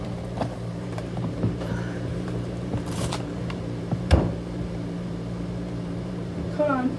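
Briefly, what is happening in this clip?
Steady low hum in a small room, with scattered light knocks and rustles.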